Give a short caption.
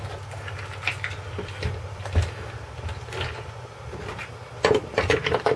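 Clicks and knocks of an Axial Wraith RC truck being handled and turned over on a workbench.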